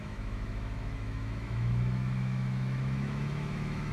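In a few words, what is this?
car engine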